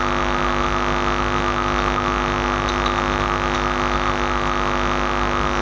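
Steady low electrical mains hum from the recording setup, with a few faint clicks.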